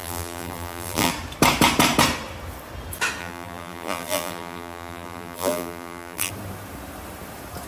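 Kitchen utensils knocking: a sharp knock about a second in, a quick run of four knocks right after, then a few scattered single clicks.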